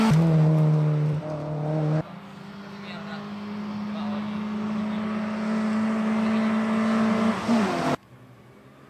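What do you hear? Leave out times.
Race car engines at full throttle as hillclimb cars drive past one after another, in several separate passes cut together. Each engine note grows louder as the car approaches, and the note falls in pitch as a car goes by.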